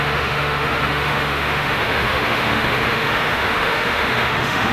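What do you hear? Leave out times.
A Mini car's engine and road noise heard from inside the cabin, with a steady low engine drone under the load of a long uphill climb.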